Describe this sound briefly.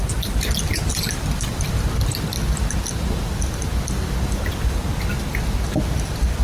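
Red fox chewing food from a bowl: irregular clicks and snaps of its jaws and teeth, coming in clusters with short pauses between them.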